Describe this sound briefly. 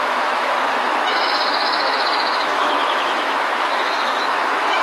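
Steady running noise of a Sheffield Supertram tram moving slowly along depot tracks, with a faint held hum.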